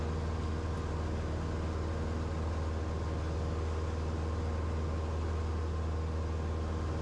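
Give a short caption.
Single-engine propeller airplane's piston engine running at takeoff power through the takeoff run and climb-out, heard inside the cabin as a loud, steady drone.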